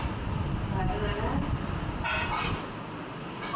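Steel kitchen vessels being handled, with a sharp clink early on and a quick cluster of clinks and clatter near the end, over a low rumble that stops about two and a half seconds in.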